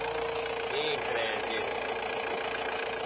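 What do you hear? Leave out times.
Diesel car engine idling steadily, with a steady high hum over it. The engine is running partly on oxyhydrogen gas from an on-board water-electrolysis generator.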